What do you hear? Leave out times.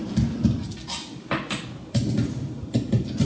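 T-handle socket wrench turning out the camshaft bearing-cap bolts on a Mazda BP cylinder head: a steady metallic rattle with scattered sharp clicks from the tool and caps.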